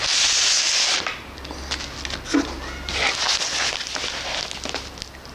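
Plastic mailing bag rustling and crinkling as it is handled, in two louder spells about half a second in and near the middle, with scattered light clicks between.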